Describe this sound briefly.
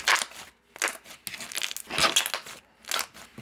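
Thick, squishy white slime being kneaded and pressed flat by hand, its trapped air bubbles popping and crackling.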